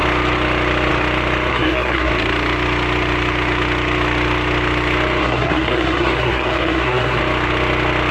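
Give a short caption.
Gas engine of a hydraulic log splitter with a 28 gpm pump running steadily.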